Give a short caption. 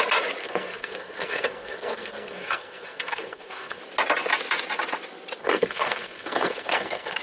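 Irregular clicks, knocks and rattles of steel desk-frame parts and screws being handled and fitted together.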